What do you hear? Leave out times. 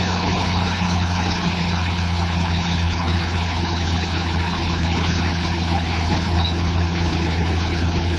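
Heavy bulldozer diesel engine running steadily with a deep drone.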